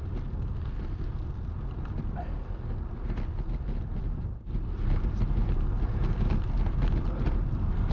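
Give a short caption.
Wind rushing over an action camera's microphone while cycling along a road, a steady low rumble.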